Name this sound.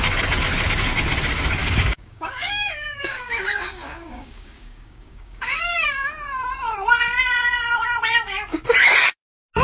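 cat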